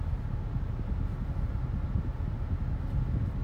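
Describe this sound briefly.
A BMW X3 M Competition driving at a steady pace: a constant low rumble of engine and road noise with no revving.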